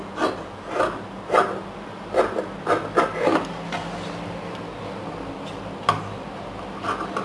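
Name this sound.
scissors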